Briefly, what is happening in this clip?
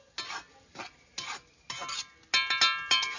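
Metal spoon stirring and scraping a metal pan in short repeated strokes, over the sizzle of shallots, green chillies, ginger and curry leaves sautéing in coconut oil.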